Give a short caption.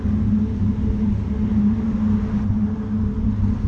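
Road traffic on a wet road, heard from a moving bicycle: a queue of stopped cars and a lorry, with a steady low hum and rumble that stays unchanged throughout.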